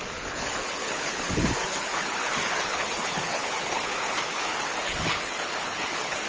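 Steady rain falling, an even hiss, with two brief low thumps about one and five seconds in.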